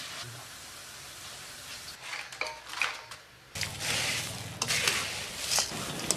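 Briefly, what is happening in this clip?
Beaten rice (poha) frying in hot oil in a mesh strainer, sizzling steadily.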